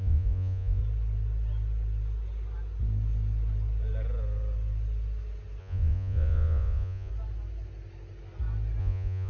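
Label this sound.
boom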